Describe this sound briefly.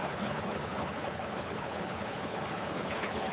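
A ferry under way: a steady rush of wind and water, with a low, even engine hum underneath.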